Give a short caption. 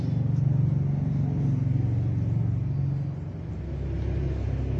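Low, steady rumble of a running motor.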